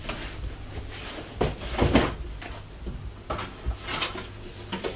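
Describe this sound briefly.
A box, papers and books being handled on wooden closet shelves: irregular knocks and rustling.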